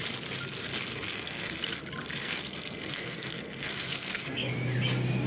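Pandan-leaf juice pouring and dribbling from a plastic strainer cup into a stainless steel pot, a crackly, splashy trickle. A low steady hum comes in about four seconds in.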